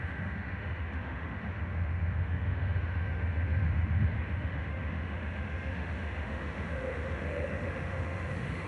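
Norfolk Southern AC44C6M diesel locomotive leading a freight train at a distance: a steady low engine rumble that swells a little about two and a half to three and a half seconds in.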